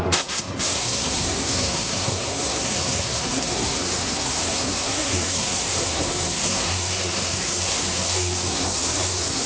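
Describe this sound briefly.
Gravity-feed spray gun hissing steadily as it sprays 2K automotive clear coat.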